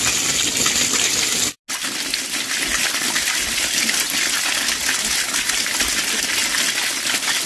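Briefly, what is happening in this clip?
Water running or gushing steadily.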